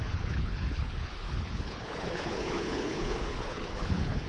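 Sea waves washing and breaking against the rocks of a jetty, with gusts of wind buffeting the microphone.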